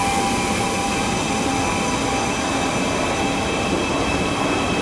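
Siemens Desiro Classic electric multiple unit rolling slowly along the platform as it comes in to stop: a steady running rumble with several thin, high steady tones over it.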